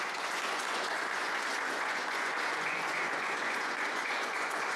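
Small audience applauding with a steady round of hand clapping.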